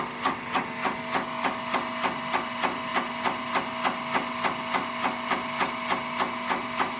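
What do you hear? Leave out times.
Diesel injector test bench running: its motor-driven high-pressure pump hums steadily with a few fixed whining tones.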